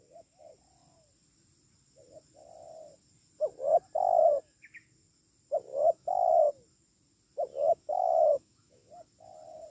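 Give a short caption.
Spotted dove cooing.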